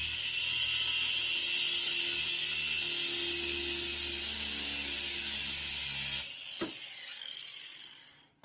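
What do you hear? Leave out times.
Cordless angle grinder with a cutoff wheel cutting through metal stock held in a vise: a steady high-pitched whine with the grinding of the wheel in the metal.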